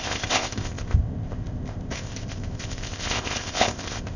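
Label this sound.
card pack wrapper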